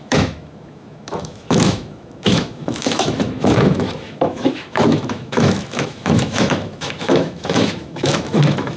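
Plywood shipping crate lid being knocked and pried loose by hand: a long, irregular string of wooden thunks and knocks, many of them a second or less apart.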